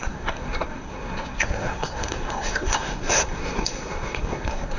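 Chopsticks clicking and scraping against a ceramic rice bowl as rice is shoveled into the mouth, with chewing in between: a string of short, sharp clicks at irregular intervals.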